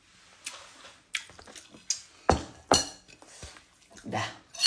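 Ceramic plate, bowl and spoon knocking together in a series of separate sharp clinks, the loudest two about two and a half and three seconds in.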